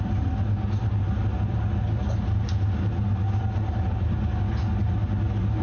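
Boat engine running steadily: a loud low drone with a thin, steady whine above it.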